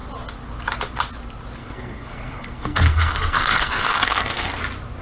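Foil trading-card pack being torn open and crinkled by gloved hands. A few light taps come first, then about two seconds of dense crackling starting around three seconds in.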